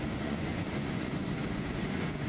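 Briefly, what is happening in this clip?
Power-plant steam blow: high-velocity steam venting through two silencers, a loud, steady, deep rush of steam with a hiss above it. This is the blowing of the boiler's steam lines to clear them of debris before the turbines go into service.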